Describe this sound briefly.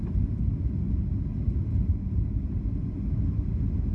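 Cabin noise of a Boeing 737-800 on approach: a steady low rumble of its CFM56 engines and airflow, heard from a window seat over the wing.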